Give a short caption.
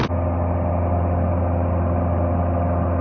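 Cabin sound of a Cessna F152 light aircraft in flight: the steady drone of its four-cylinder piston engine and propeller.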